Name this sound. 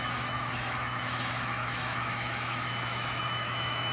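heat gun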